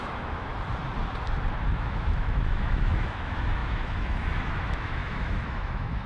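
Road traffic: cars passing on an asphalt road, their tyre noise swelling a little midway, with wind buffeting the microphone in a low, uneven rumble.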